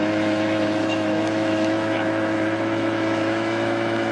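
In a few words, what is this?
boat engine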